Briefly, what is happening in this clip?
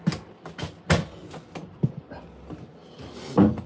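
Irregular clicks and knocks of things being handled and moved about at close range.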